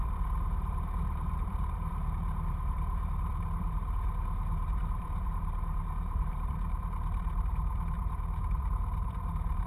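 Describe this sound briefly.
Cessna light aircraft's piston engine running steadily, heard from inside the cockpit.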